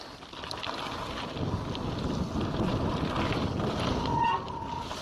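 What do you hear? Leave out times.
Giant Anthem 2 27.5 cross-country mountain bike descending fast over a wet, rough trail: steady tyre rumble and bike rattle with wind buffeting the microphone.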